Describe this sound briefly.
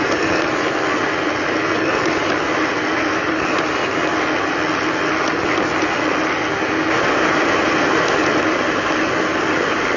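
Robot vacuum cleaner running: a steady hum from its suction motor and brushes, with a few brief knocks along the way.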